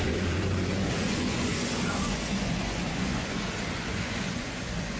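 Street background noise: a low, steady rumble of traffic, with one sharp click right at the start.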